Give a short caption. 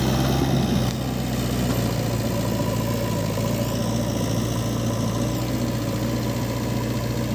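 JCB 3DX backhoe loader's diesel engine running steadily with a low hum while the front bucket pushes soil.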